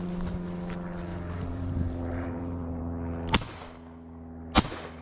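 A shotgun fired twice at a flushed bird, about a second and a quarter apart, the second shot louder. Under it runs a steady engine-like hum that fades after the first shot.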